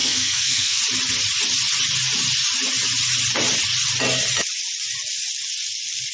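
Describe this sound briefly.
Chopped chillies, carrot and tomato frying in hot oil in a wok, a steady sizzle, while a spatula stirs and knocks through them.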